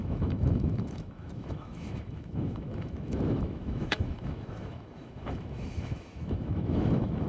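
Wind buffeting the microphone: a low rumble that rises and falls in gusts, with a single sharp click about four seconds in.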